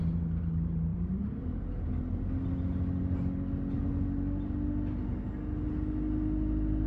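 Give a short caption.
A bus engine and drivetrain heard from inside the passenger cabin as the bus drives through town.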